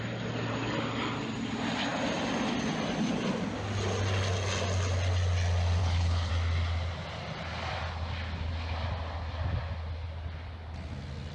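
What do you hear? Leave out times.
Saab 2000 turboprop airliner on landing approach: a high turbine whine that falls slightly in pitch over broad engine and propeller noise, growing louder.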